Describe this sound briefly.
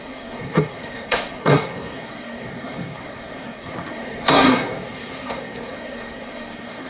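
Hand pop-rivet gun setting rivets in the sheet-metal wheel-well panel to pull it tight: a few separate sharp clicks and snaps.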